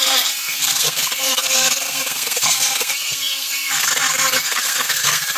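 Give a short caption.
Flexible-shaft rotary tool running with a steady buzz, its bit grinding the teeth of a sand-cast aluminium gear. The grinding noise swells and fades as the bit meets the metal.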